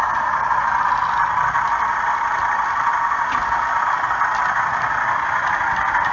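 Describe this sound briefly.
Model train running on the layout track.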